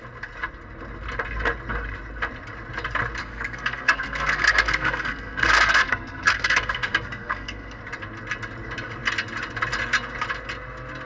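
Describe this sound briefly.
Toyota Aygo 1.0 rally car's three-cylinder engine running hard on a gravel stage, heard from inside the cabin, with loose stones clattering and knocking against the underside and body throughout. One louder hit comes late on.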